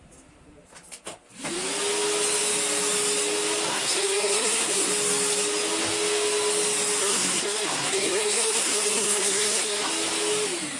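A few light clicks, then an electric motor with a loud hiss starts up about a second in, runs at a steady speed, and winds down near the end.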